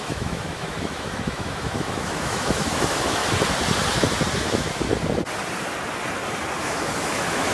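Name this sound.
ocean waves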